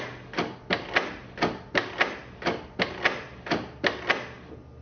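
Canon inkjet printer's mechanism clattering in a steady rhythm of sharp clicks, each with a short whir, about two or three a second. The clatter stops about three-quarters of the way through, leaving a faint hum.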